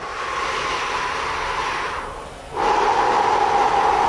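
A man breathing slowly and audibly as a paced-breathing demonstration. A long breath of about two seconds, a short pause, then another long breath of about two seconds: a deliberately slowed breath cycle, each inhalation and exhalation drawn out to counter hyperventilation.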